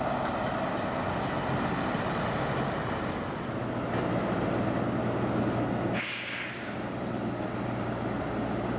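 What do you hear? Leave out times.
Diesel semi-truck engines running as tractor-trailers pull slowly away at low speed.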